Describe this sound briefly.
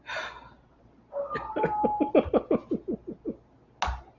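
A man breathing hard and gasping from the burn of extremely spicy noodles: two quick breaths.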